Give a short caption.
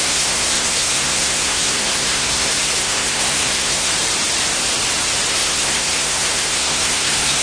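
Loud, steady static hiss, even like white noise, with no tones, clicks or rhythm in it.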